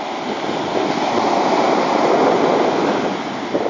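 Shore-break surf breaking and washing up a sandy beach: a steady rushing wash that swells about half a second in and eases slightly near the end.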